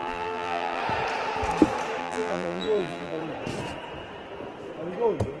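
Crowd chatter and murmur in an indoor sports hall, with faint voices and two sharp thumps, one about two seconds in and one near the end.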